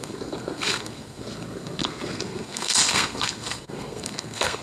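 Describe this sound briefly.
Model Magic and water slime being stretched and squeezed by hand, giving a scatter of short sticky crackles and pops.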